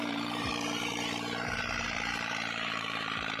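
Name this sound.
tractor engine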